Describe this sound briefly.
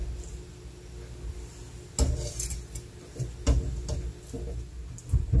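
Handling noises during kitchen food preparation: rubbing and scraping with light knocks.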